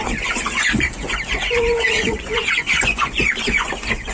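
A flock of young Mechelen cuckoo, Faverolles and Bresse chickens calling together: many short, high, downward-sliding calls overlap without pause, with one longer, lower held note about two seconds in.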